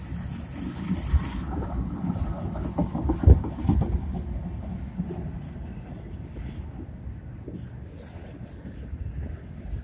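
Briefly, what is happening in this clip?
Freight train passing close at speed behind a GE AC44C6M lead locomotive and a string of trailing diesel units.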